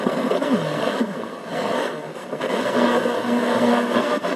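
Single-tube 6BZ6 superregenerative FM receiver's audio output: a steady rushing hiss with brief snatches of broadcast station sound coming and going as the dial is turned.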